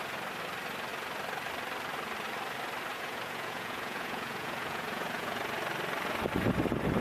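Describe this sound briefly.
Montgomery Ward Evergo Model E-3 industrial ceiling fan running at speed: a steady rush of air from the spinning blades over the motor's hum.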